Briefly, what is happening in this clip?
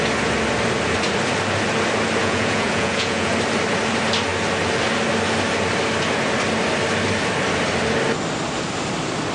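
Waste shredding and screening plant machinery running: a loud, steady roar with several steady hums.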